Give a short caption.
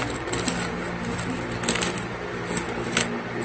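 Plastic spoon scooping and scraping kinetic sand clay in a plastic tub: faint scraping with scattered clicks of the spoon against the tub.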